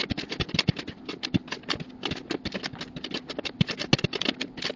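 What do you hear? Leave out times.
Click-type torque wrench ratcheting on the beadlock ring bolts, sped up into a rapid, irregular stream of metallic clicks and rattles.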